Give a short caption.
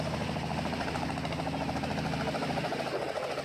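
Small two-bladed helicopter flying low and close, its rotor blades beating in a fast, even pulse over a steady engine drone.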